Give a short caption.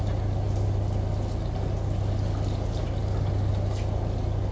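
Front-loading washing machine in its wash cycle: a steady low motor hum as the drum turns, with the laundry tumbling and water sloshing inside.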